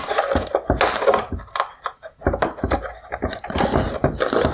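Hard plastic clicking, creaking and scraping as a high beam reflector unit is wiggled and pulled free of an LED headlight housing, with many sharp clicks and rubbing in between.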